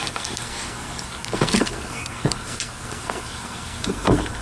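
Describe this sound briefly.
Knocks and clunks of a van passenger seat being handled and shifted on the van floor.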